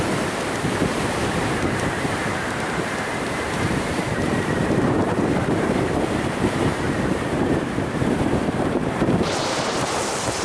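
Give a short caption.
Wind buffeting the camera's microphone.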